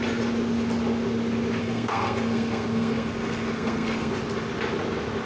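Hands working the wiring of an LED light strip in an aluminum sign section: faint small ticks of handling and one sharp click about one and a half seconds in, such as a wire connector clip snapping shut, over a steady low hum.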